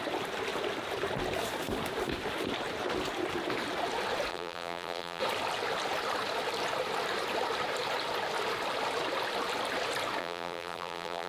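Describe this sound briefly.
Shallow rocky forest stream babbling steadily.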